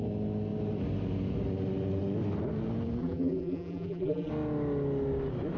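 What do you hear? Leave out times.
Motorcycle engine running through an aftermarket racing exhaust while riding, its pitch rising and falling with the throttle.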